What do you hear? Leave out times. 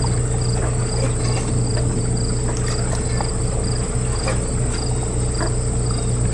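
Insects singing in a steady chorus: a continuous high trill with a regular pulsing chirp a little lower, over a steady low hum and scattered faint clicks.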